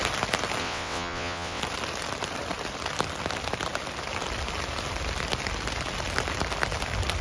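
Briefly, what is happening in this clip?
Steady rain falling on a tent, heard from inside, with many separate drops tapping on the fabric.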